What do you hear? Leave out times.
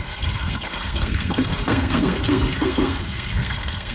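A steady stream of water pouring and splashing into a half-full stock tank.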